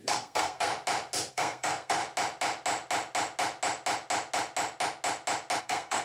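Small hammer peening a rivet head to pin Celeron handle scales onto a knife: a rapid, even run of metallic strikes, about four or five a second, each with a short ring.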